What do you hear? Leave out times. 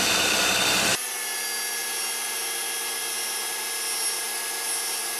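A homemade table saw running while a small wooden block is pushed across the blade through an angled jig, cutting a shallow groove. The blade height is unchanged while the jig angle is varied between passes.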